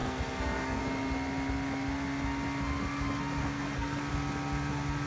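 Mercury 125 two-stroke outboard motor running at high speed under way, a steady engine note that rises slightly in pitch, over the rush of water and spray from the boat's wake.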